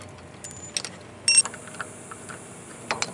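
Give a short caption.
Hand tools working the bolts of a truck drive shaft's universal-joint flange: a ratchet wrench clicking in a fast run, clinks of wrenches on bolts, and a few louder bursts of mechanical noise.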